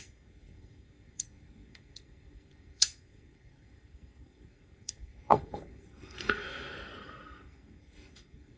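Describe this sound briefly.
Small metal clicks and ticks from a driver bit and a Wingman EDC Mach 3 folding knife being handled during reassembly.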